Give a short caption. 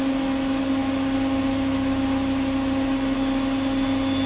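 Steady electrical hum with a constant mid-pitched tone.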